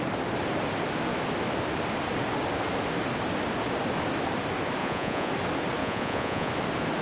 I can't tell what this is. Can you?
A mid-sized waterfall in Western Sweden in summer with a lot of water.
Recorded with a Sony DV-camera and a Sony stereo microphone ECM-MS907
Waterfall, Field-recording, Nature, Water